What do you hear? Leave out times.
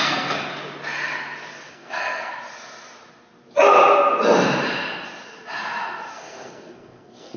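A weightlifter's forceful bracing breaths, one after another, as he gets under a loaded barbell in a squat rack, the loudest.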